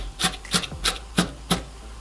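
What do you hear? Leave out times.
Kitchen knife mincing onion on a plastic cutting board.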